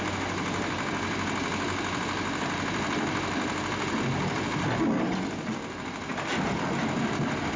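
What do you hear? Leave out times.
Fiat-Kobelco hydraulic excavators working in gravel: the large diesel engines run steadily under load while the boom and bucket dig and lift.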